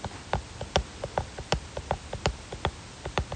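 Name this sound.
stylus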